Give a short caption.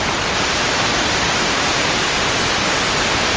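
A steady, even hiss of static noise, with no other sound in it.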